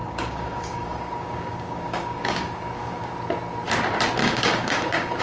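Clear plastic vacuum-bag film crinkling as it is handled and pressed down over a wing mould, in scattered light crackles that grow busier in the last two seconds, over a faint steady hum.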